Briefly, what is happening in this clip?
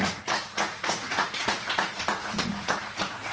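An audience applauding.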